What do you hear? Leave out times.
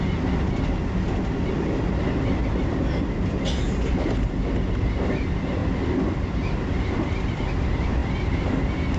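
Keikyu New 1000 series electric train with Mitsubishi IGBT inverter drive running at speed: a steady rumble of wheels on rail, with a few clicks over rail joints.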